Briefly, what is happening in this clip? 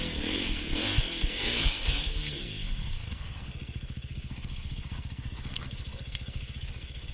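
Dirt bike engine running under way, its pitch rising and falling with throttle and gear changes as it is ridden off-road.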